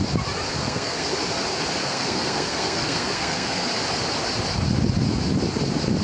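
Shallow river water running over stones, with a steady high hiss and wind buffeting the microphone in gusts, the buffeting heaviest from about four and a half seconds in.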